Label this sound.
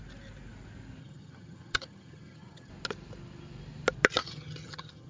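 bowl scraping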